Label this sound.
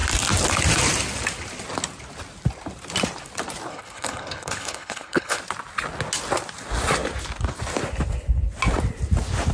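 reciprocating saw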